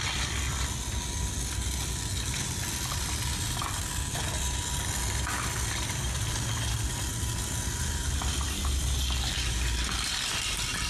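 Battery-powered motorised Mega Bloks Thomas toy engine running along its plastic track, with a steady whirr of its small motor and wheels. A louder clattering comes about nine and a half seconds in.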